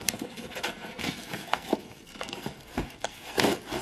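Cardboard retail box being opened by hand: irregular taps, scrapes and rustles of cardboard flaps and inserts sliding against the plastic-wrapped tray inside.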